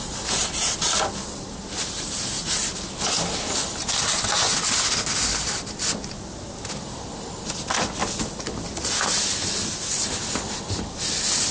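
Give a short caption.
A sheet of A4 paper being folded and creased by hand: irregular rustling swishes and rubbing as fingers run along the folds and smooth them flat, with short crisp crackles of the paper.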